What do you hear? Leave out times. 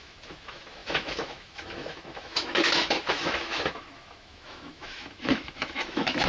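Cordless power tools and their plastic battery packs being handled and set into a nylon tool bag and a plastic bin: repeated clunks, knocks and rustling.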